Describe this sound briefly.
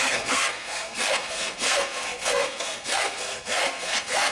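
IRWIN Universal Handsaw cutting a wooden board: three separate pull strokes to start the groove.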